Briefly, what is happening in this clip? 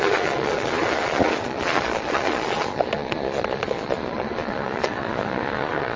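Footsteps and handling noise from a handheld camera as its carrier walks, with scattered clicks and knocks.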